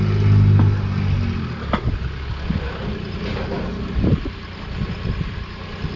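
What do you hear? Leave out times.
A vehicle engine running steadily.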